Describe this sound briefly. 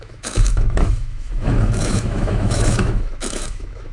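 A wine taster sipping red wine and drawing air through it in the mouth.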